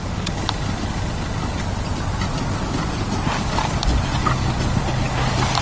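Hoofbeats of a Standardbred mare trotting on a dirt arena, with scattered sharp clicks over a low background rumble.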